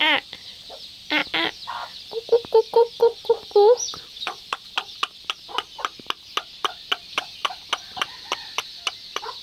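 Chickens clucking: a few short low clucks, then an even run of quick clucks about three a second, over a steady high-pitched buzz.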